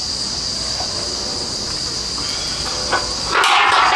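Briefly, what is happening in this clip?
A steady, high-pitched insect buzz, like crickets, with a few sharp knocks of a cleaver and jackfruit pieces on a wooden chopping block.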